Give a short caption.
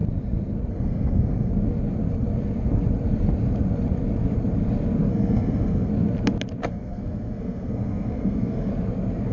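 Wind rushing over the microphone during a fast downhill descent: a loud, steady low rumble with a few brief clicks.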